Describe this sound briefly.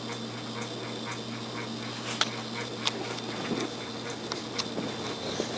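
A kitten scrabbling and pouncing on a quilted comforter.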